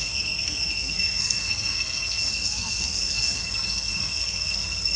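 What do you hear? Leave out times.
Insects in the forest undergrowth chirring: two steady high-pitched tones, with short bursts of rapid pulsing chirps coming and going over them.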